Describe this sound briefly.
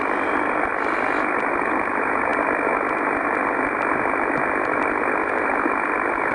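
Steady static hiss from an HF transceiver's speaker in upper-sideband mode on the 15-metre band: band noise between stations while the dial is tuned up the band.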